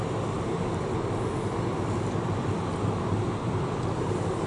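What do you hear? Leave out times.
Steady road and engine noise of a car driving through a road tunnel, heard from inside the car.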